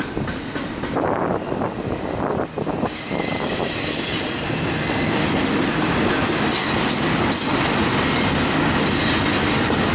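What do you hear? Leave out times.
Double-stack intermodal well cars of a freight train rolling past: a steady rumble of steel wheels on rail with rapid clicks over the rail joints, and now and then a high-pitched wheel squeal.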